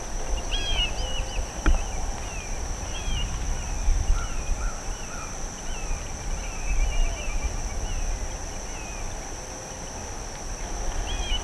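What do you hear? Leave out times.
Natural field ambience: a steady high-pitched insect drone, with birds calling now and then.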